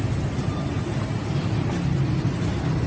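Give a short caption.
Steady low rumble of street ambience, dominated by road traffic noise.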